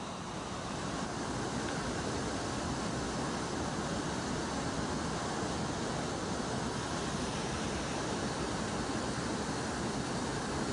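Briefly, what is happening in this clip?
Water rushing over a low river waterfall.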